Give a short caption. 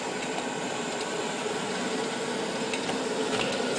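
Tauler Printlam CTIS 75 automatic roll laminator running as sheets feed through: a steady mechanical noise with a few sharp clicks and short spells of louder hiss.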